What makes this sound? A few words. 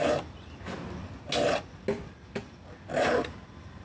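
file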